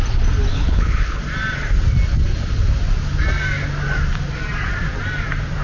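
Birds calling outdoors: a string of short, harsh calls, one every second or so, over a low rumble.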